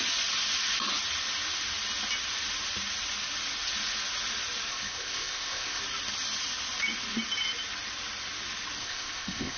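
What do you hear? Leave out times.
Chopped garlic and chili sizzling in hot oil in a wok, with a spatula scraping and tapping against the pan now and then.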